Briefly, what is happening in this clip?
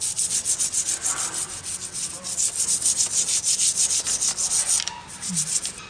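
Toothbrush scrubbing a rusty motorcycle drive chain wet with a petrol and dish-soap mix.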